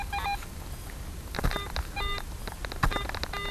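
Metal detector sounding short multi-pitch beeps in quick clusters, several times, as it signals a large buried target in the dig hole. A few sharp knocks of a shovel working the soil fall between the beeps.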